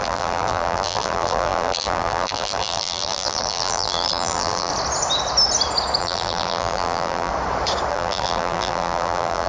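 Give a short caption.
Steady rush of flowing river water.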